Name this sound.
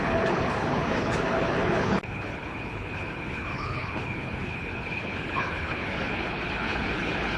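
aircraft engine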